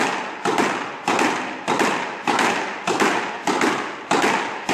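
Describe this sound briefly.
Squash ball volleyed rapidly in a figure-of-eight drill.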